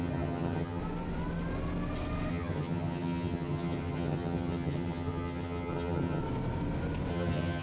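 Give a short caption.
Engine and transmission of a Neoplan/ELBO N4007 city bus, heard from inside the cabin. The whine falls as the bus slows.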